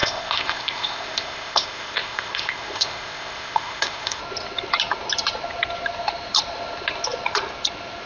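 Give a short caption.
Computer keyboard typing: quiet, sharp key clicks coming irregularly in short runs.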